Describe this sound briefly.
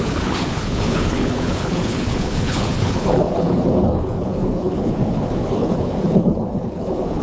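Thunder rumbling long and low over steady rain.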